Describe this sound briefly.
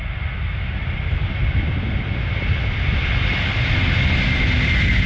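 Delta Airbus A330 twin-engine jet airliner at takeoff power on its takeoff roll, growing steadily louder as it comes closer. A rushing jet roar over a low rumble.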